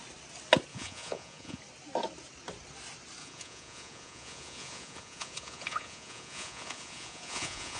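Water sloshing and splashing, with several sharp knocks and slaps in the first two seconds, then a low steady wash of water with a few faint ticks.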